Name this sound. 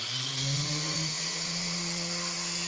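table saw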